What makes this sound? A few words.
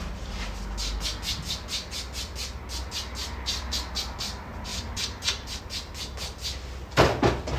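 nail buffer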